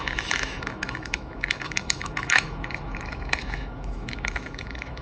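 Small plastic motor housing being handled and pried open by hand: irregular light plastic clicks and scratching, with one sharper snap about two and a half seconds in.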